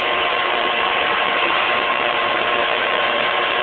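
Emerson countertop microwave oven running on power from an inverter, cooking: a faint, steady electrical hum with a few high, steady tones.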